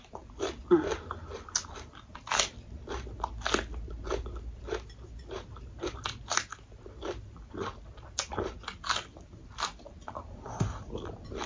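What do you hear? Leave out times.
A person chewing crisp fried fish.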